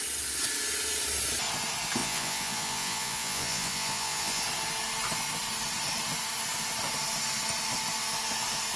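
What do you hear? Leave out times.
Three robot vacuums (Kyvol Cybovac E20, E30 and E31) running at once on a wooden floor: a steady hiss of suction motors and brushes with a faint high whine.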